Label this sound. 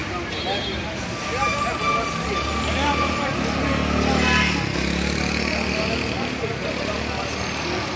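traffic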